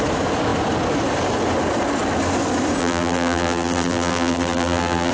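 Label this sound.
freight train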